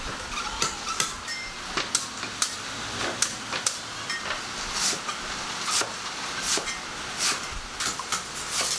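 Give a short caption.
Knife blade chopping into the husk of a young coconut.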